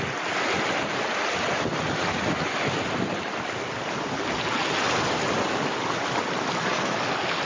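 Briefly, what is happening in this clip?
Wind-driven lake waves splashing against shore rocks, a steady rushing wash that swells and eases, with wind buffeting the microphone.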